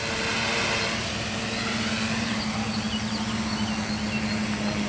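Brushless electric motors and propellers of a homemade RC helicopter-plane humming at one steady low pitch that sinks slightly, then cutting off near the end as the landed craft's motors stop.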